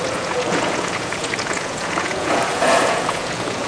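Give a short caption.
Hot oil in a deep fryer sizzling steadily, with many small crackles, as battered food fries.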